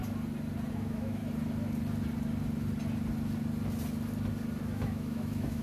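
Steady low mechanical hum of a motor running without change, with a few brief light taps over it.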